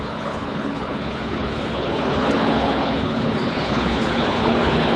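Engine drone of a motor vehicle passing on the road, growing louder about halfway through and staying up.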